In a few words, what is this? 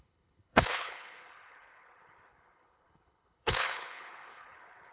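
gunshot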